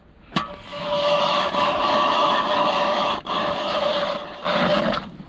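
Ice auger boring a hole through lake ice: a steady grinding with a steady whine, broken by a short pause partway through, then a shorter final burst.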